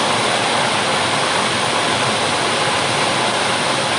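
Water pouring from spouts into a pool: a steady rushing splash with no change in level.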